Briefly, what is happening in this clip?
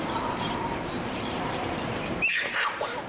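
Small pet-store cage birds, finches and budgerigars, chirping and tweeting in many quick short notes over steady background noise.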